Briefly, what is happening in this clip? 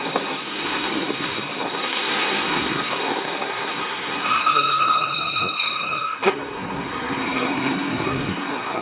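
Wheel loader's diesel engine running under load and changing pitch as the machine pushes and carries sand.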